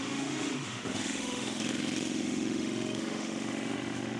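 A motor vehicle driving past on the road, its engine loud and steady, with a brief break in the engine note about a second in before it runs louder and then drops away near the end.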